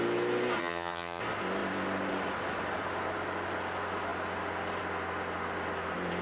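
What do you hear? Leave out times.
Mitsubishi Lancer Evolution IX's turbocharged 4G63 inline-four, running with a test pipe in place of the catalytic converter, heard from inside the car. It cruises steadily.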